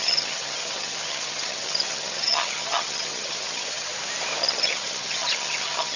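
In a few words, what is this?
animal calls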